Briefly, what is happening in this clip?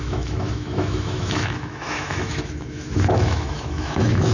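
A ladle stirring and mashing ghee into thick, freshly cooked rava kichadi in a clay pot: soft squishing with a few scrapes and knocks against the pot.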